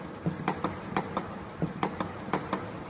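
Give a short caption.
Eagle EA-150CP automatic tape cutting and punching machine running.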